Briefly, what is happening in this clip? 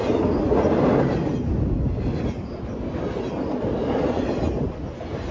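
Double-stack intermodal freight train passing close by: a steady rush of wheel-on-rail noise with rhythmic clicks as the car trucks roll over the rail joints. It swells and eases as each car and truck goes past.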